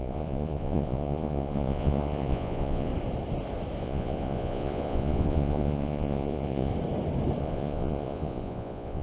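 Small waves breaking and washing up a shingle beach, with wind buffeting the microphone in a steady low rumble.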